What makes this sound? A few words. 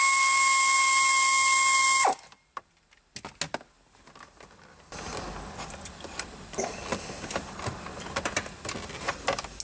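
power drill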